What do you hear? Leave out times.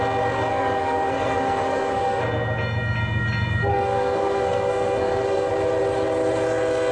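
A diesel freight locomotive's multi-chime air horn sounds a string of long blasts with brief breaks as the train approaches, over the low rumble of the engines.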